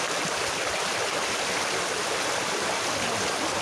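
Shallow rocky river rushing over stones: a steady wash of flowing water.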